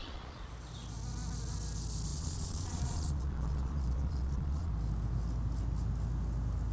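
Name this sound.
insect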